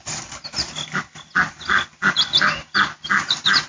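Mother hen clucking softly in short repeated notes, about two or three a second, with her chicks peeping high.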